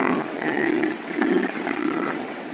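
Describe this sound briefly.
American bison calling.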